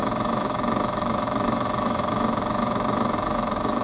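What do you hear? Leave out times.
Milling machine spindle running with a faint, steady whine while power-tapping an M5 thread into an aluminium pulley.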